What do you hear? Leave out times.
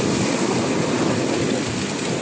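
Diced chicken sautéing in a stainless steel frying pan: a steady sizzle.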